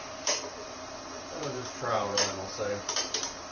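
Several sharp clicks and clinks from hand tools and parts being handled: two near the start and a quick cluster near the end. A brief wordless mumble or grunt falls in the middle. A faint steady shop hum runs underneath.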